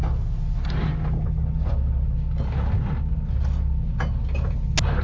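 A sailing catamaran under way, heard from inside its cabin: a low steady drone with repeated rushes of water along the hull, and one sharp click about five seconds in.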